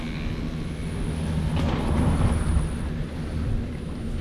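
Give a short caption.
Skis sliding and carving over packed snow on a groomed run, with wind rushing over the microphone and a steady low rumble. The sliding swells a few times as the turns bite.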